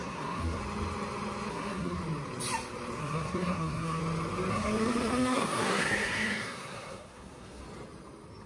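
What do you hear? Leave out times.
Freightliner M2 garbage truck with a Heil PowerTrak rear-loader body.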